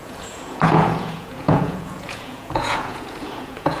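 A spoon stirring steamed baby jackfruit pieces into thick gram-flour batter in a steel bowl: four sharp strokes about a second apart, each fading quickly.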